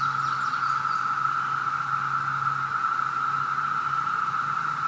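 A chorus of periodical cicadas singing in a meadow: one steady, unbroken drone, with a faint low hum under it for the first half.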